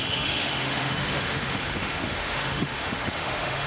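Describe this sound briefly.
Street traffic.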